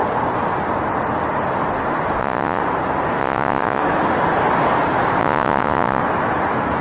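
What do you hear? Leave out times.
City street traffic noise.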